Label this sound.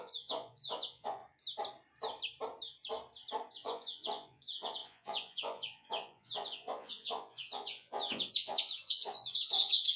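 chicken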